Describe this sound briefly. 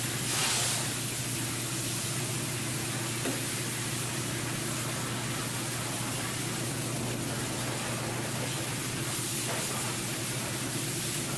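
Steady machinery hum and hiss of a fish-processing room.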